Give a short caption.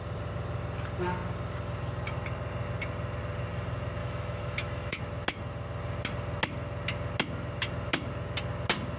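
Sharp metal-on-metal clinks of spanners working the lower mounting bolt of a truck's shock absorber. A few scattered clinks come first.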